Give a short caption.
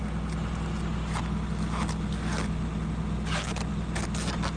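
Diesel engine idling steadily, with several short rasping rips of duct tape being pulled off the roll and wrapped around steel pipes.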